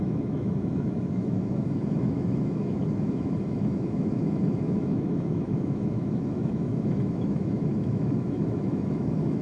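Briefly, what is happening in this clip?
Steady cabin noise of a Boeing 747-8 airliner on final approach with flaps extended: engine and airflow noise heard from a window seat over the wing, even in level, with a faint high steady tone running through it.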